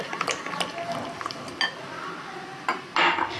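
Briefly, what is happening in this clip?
A spoon stirring thick semolina batter in a glass bowl.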